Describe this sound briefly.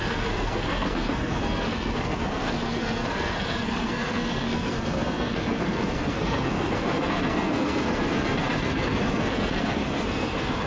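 Cars of a passing freight train rolling by close to the track: a steady loud rumble of steel wheels on rail.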